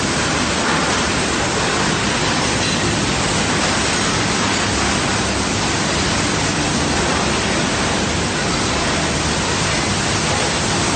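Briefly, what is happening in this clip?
Taiho SSXL-1200DS optical color sorter running on quartz sand: a loud, steady hiss of the sand stream pouring down the chutes and the compressed-air ejectors blowing out rejected grains.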